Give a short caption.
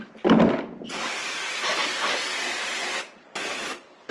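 Aerosol brake cleaner spraying into a parts-washing tub.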